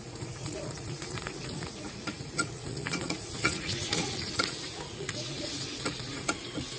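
Fuchka (puri) shells deep-frying in hot oil in a karahi: a faint sizzle with scattered sharp crackles and ticks as they puff up.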